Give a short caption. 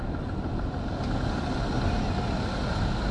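Jeep engine running at low speed as it crawls along the trail, a steady deep noise with no change in pitch.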